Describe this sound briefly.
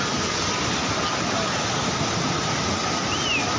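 Loud, steady rushing of a muddy river in flood, an even roar of churning water.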